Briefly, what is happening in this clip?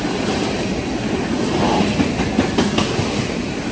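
Freight train of tank cars rolling past at close range.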